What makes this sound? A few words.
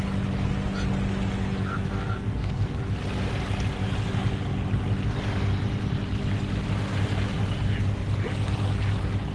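waves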